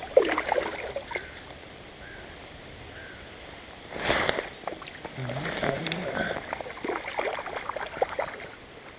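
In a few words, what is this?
water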